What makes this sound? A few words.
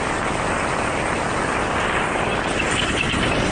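traffic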